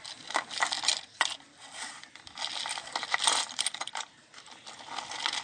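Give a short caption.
Small hard-plastic toys clattering and clicking against each other and a plastic basket as they are stirred and shuffled, in irregular bursts.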